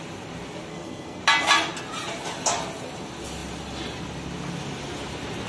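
Metal spatula scraping and clattering on a large flat griddle (tawa) as an egg paratha for a roll is turned and pressed. A few sharp clatters come about one and a half seconds in and one more a second later, over a steady background hiss.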